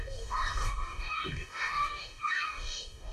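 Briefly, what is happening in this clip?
Children's high-pitched voices calling out in a run of drawn-out shouts, with no clear words.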